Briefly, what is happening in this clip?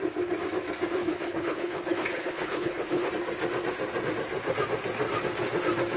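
Narrow-gauge (760 mm) forest-railway steam locomotive working along the line: steady exhaust beats and steam hiss.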